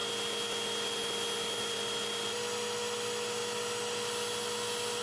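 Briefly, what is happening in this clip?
Dirt Devil bagless vacuum cleaner's motor running steadily and loudly with a constant whine.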